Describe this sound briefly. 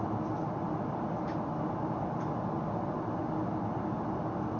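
Steady in-flight cabin noise inside a Boeing 777-300ER with GE90 engines: an even rush of airflow and engine drone with a low steady hum.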